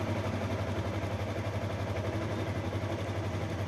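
Yamaha YZF-R3's 321 cc parallel-twin engine idling steadily in neutral, with an even low pulse.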